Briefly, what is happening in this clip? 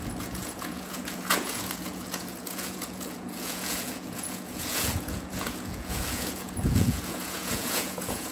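Thin plastic carrier bags rustling and crinkling as hands unwrap packed groceries in a cardboard box.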